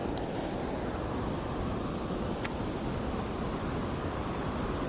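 Steady rushing noise of river water pouring over a dam spillway, mixed with wind on the microphone. It starts abruptly just after the beginning, and one brief click sounds about halfway through.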